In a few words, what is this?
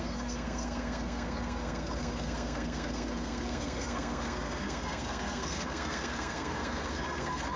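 construction machinery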